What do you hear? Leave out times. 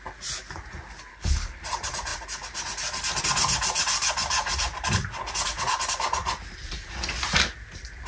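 Felt-tip marker scribbling on paper: fast back-and-forth colouring strokes that come in stretches with brief pauses between them.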